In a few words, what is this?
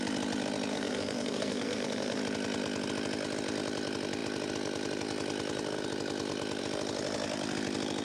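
chainsaw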